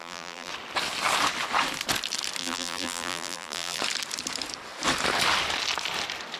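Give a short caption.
Footsteps crunching on a riverbank of loose rounded stones and gravel, the stones grinding and clattering underfoot in irregular bursts.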